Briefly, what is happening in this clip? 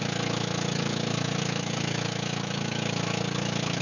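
Engine of a motorized outrigger boat running steadily at cruising speed, with the rush of water and spray beneath it.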